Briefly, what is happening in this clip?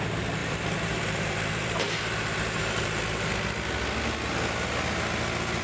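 John Deere tractor's diesel engine running steadily under load as it pulls a weight-transfer sled down a dirt pulling track.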